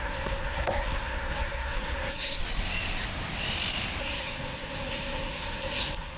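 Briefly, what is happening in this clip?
Trail-camera outdoor sound that changes with each clip.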